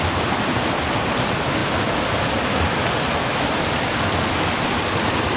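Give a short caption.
Shallow, rocky mountain creek rushing and splashing over boulders in small cascades: a steady, even rush of water.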